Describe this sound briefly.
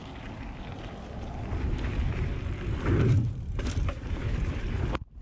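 Mountain bike being ridden over rough trail: wind rumble on the microphone and tyre noise, with clattering knocks from the bike over bumps.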